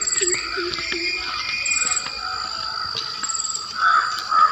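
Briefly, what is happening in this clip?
Birds calling in misty woodland.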